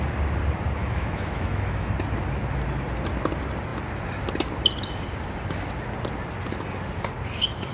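Scattered sharp taps and clicks of court play, the loudest about four and a half seconds in and again near the end, over a steady low outdoor rumble.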